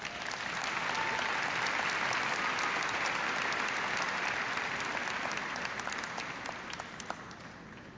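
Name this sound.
applause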